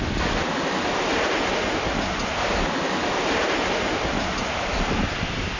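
Atlantic Ocean surf breaking and washing up the beach, a steady rush that swells twice, with wind rumbling on the microphone.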